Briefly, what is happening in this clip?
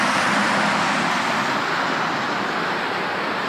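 Steady rush of a stream cascading over rocks and small falls in a gorge.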